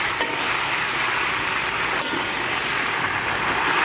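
Cendawan tahun mushrooms and spice paste sizzling in a hot wok as they are stirred with a metal spatula: a steady frying hiss.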